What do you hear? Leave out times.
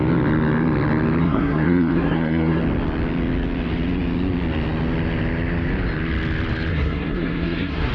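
Onboard sound of a Stark Varg electric motocross bike racing flat out on wet beach sand.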